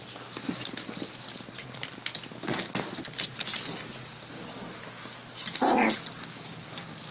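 Month-old poodle puppies shifting about on plastic sheeting, with soft scattered crinkles and clicks. About six seconds in, one puppy gives a single short yip.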